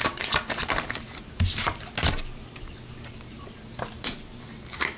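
A deck of cards shuffled by hand, heard as a quick patter of soft card clicks and a brief rustle. After a short pause comes one sharp card snap about four seconds in as a card is drawn and laid down, then a few lighter clicks.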